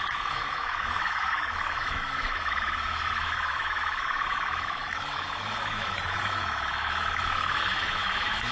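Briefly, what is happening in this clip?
Motorcycle engine running at road speed, its revs stepping up and down with gear changes and throttle, under a steady rush of wind on the microphone.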